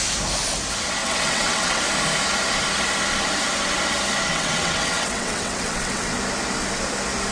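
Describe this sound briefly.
Steam locomotive hissing steam.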